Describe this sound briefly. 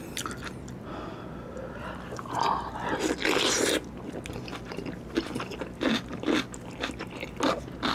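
Close-miked chewing and biting: soft beef bulgogi and crunchy cubed radish kimchi crunching between the teeth, with many short wet mouth clicks.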